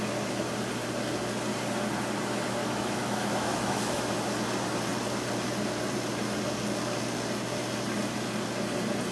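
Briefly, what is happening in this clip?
Aquarium pumps running with a steady, unchanging low hum.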